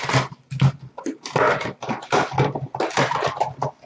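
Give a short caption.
Cardboard Fleer Showcase hockey card box being torn open and its foil card packs rustling and crinkling as they are handled, in a run of irregular rustles and tears with short gaps.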